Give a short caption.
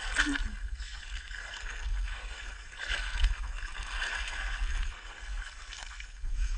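Wind buffeting the microphone in a fluctuating low rumble, over a steady hiss of moving water.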